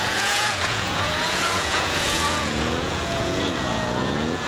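Several police motorcycles running as they ride past in formation, their engines rising and falling in pitch as they pass. A thin tone slowly falls in pitch underneath.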